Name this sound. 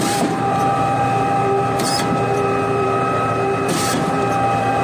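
concrete pump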